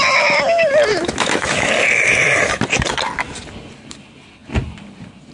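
A child's wailing voice, falling in pitch, then a breathy hiss, with a few faint knocks in the quieter second half.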